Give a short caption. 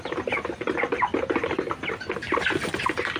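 A flock of broiler chickens clucking and chirping without pause, over a dense patter of quick clicks as they peck at feed and water.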